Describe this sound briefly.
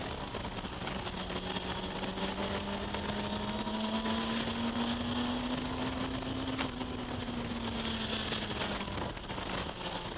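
Kawasaki ZX-6R 636 sportbike's inline-four engine heard from on board while riding, its note rising and falling with the throttle through the corners, over a steady rush of wind noise.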